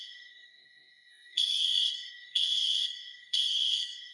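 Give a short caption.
System Sensor SpectrAlert Advance horns, set to low volume, sounding the temporal-three evacuation pattern.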